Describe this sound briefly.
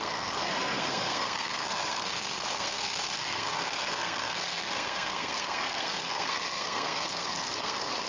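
Oxy-fuel torch flame running with a steady hiss, heating a cast iron part to red heat for bronze brazing.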